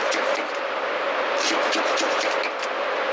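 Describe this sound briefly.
Small folding knife peeling and cutting a garlic clove on a wooden board, giving irregular clusters of light clicks and taps as the blade meets the wood, over a steady hiss.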